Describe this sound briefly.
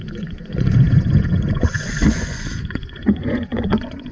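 A diver breathing underwater through a scuba regulator.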